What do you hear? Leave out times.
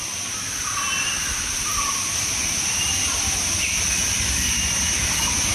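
Outdoor ambience: a steady high-pitched insect drone, with short bird calls scattered through it and a faint low rumble underneath.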